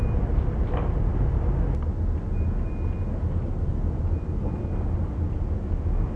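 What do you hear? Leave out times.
Steady low rumble on the bridge of a container ship under way.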